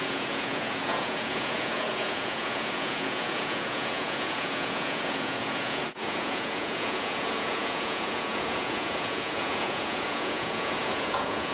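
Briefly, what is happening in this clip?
Steady hiss and hum of fish-processing machinery: the conveyor belts of a fish trimming flowline running, with plant ventilation.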